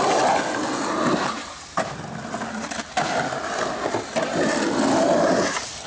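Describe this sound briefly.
Skateboard wheels rolling on a concrete bowl, the rolling noise swelling and fading over several passes as the board carves up and down the transitions. A few sharp clacks of the board break in between.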